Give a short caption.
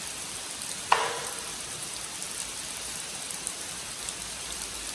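Wooden clapper struck in single, resonant knocks to call monks to zazen.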